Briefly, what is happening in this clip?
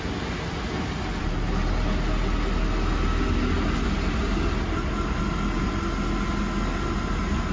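ZF Ecomat IV 6HP504C automatic gearbox of a Scania K230UB bus, heard through an open floor hatch over the drivetrain, whining over the rumble of the 9.3 L Scania diesel.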